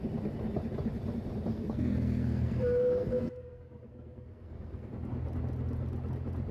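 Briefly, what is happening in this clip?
Saxon VI K narrow-gauge steam locomotive and its carriages running past, the noise growing as the train nears.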